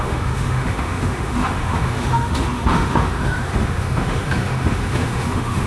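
Bumper cars running on their track: a steady low electric hum with scattered clacks and knocks, the sharpest about three seconds in.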